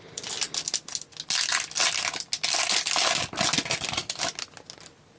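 Wrapper of an Upper Deck hockey card pack being torn open and crinkled by hand, a dense run of rustling and tearing that stops about four and a half seconds in.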